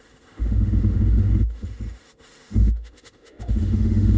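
Hand sanding of a wooden chair part with a sanding sponge: three back-and-forth strokes, the first and last about a second long and a short one between, with brief pauses.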